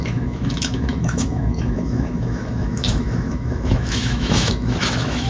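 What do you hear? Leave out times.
Close-up eating sounds: chewing mouthfuls of apple pie with cream, with a few sharp clicks of a spoon against the dish.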